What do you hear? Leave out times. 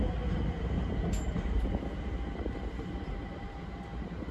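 Nagoya subway 5050-series train heard from inside the car, running and braking into a station: a steady rumble with a faint whine that slowly falls in pitch as it slows.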